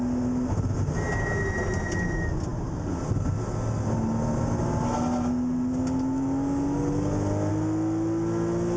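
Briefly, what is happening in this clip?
Porsche Boxster race car's flat-six engine heard from inside the cockpit, running hard on track.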